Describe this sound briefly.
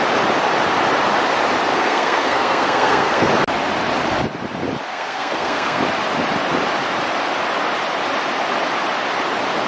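A steady, even rushing noise.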